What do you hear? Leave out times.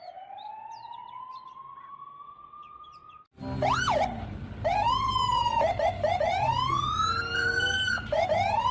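Police car sirens in a string of short cut-together clips, with wailing and yelping tones that glide up and down and switch abruptly from one siren to another.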